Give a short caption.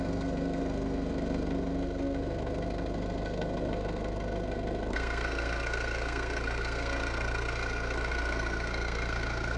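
Diesel engine of a 1995 Hitachi EX100-3 excavator running loudly on a freshly fitted throttle cable and muffler. Its speed steps up and down several times as the new throttle cable is tried across its settings.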